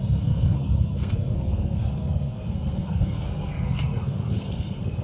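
Steady, loud low rumble, with a few faint clicks over it.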